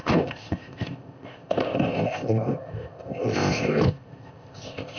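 Small knife slicing through packing tape and cardboard on a large shipping box: a few clicks, then a series of scraping cuts, the longest and loudest one about three and a half seconds in.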